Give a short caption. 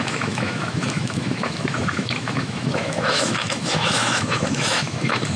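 Ramen noodles slurped from a bowl.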